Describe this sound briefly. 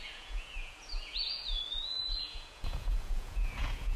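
Songbirds chirping and whistling.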